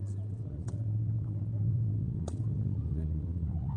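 Sharp cracks of a woven cane ball being kicked, three in the span, over the steady low hum of a motor vehicle engine that grows louder after the first second.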